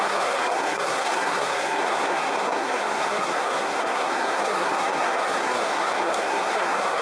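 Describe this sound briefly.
River rapid rushing steadily, a whitewater wave pouring over rocks.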